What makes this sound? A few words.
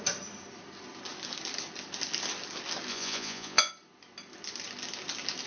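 meat grinder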